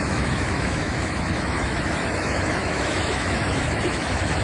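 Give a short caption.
Floodwater rushing across a road, a steady loud rush of moving water.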